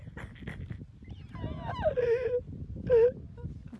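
A man wailing in wordless cries: a long, wavering cry about one and a half seconds in, then a short, loud yelp near the end.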